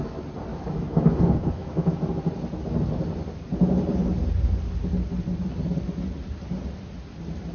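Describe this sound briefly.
Thunder rolling.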